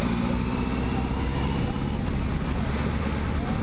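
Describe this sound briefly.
Honda CBR650F's inline-four engine under way at town speed.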